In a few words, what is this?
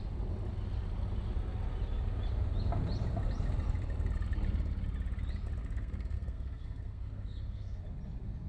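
bird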